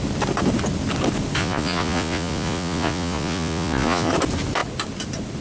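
Scattered light clicks and taps, with a cluster of sharper ones about three and a half to four and a half seconds in, as a vintage Singer Rocketeer sewing machine is handled while being oiled from an oil bottle.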